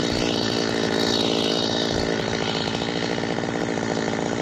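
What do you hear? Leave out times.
Stihl two-stroke chainsaw cutting into a coconut palm trunk.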